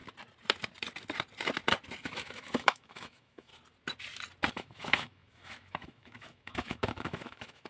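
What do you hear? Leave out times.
Crinkling and rustling of tape-covered paper, in irregular bursts with sharp crackles, as a handmade paper pouch is opened and a tape-wrapped paper squishy is pulled out and handled.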